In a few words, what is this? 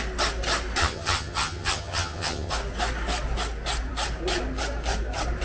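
fish scaling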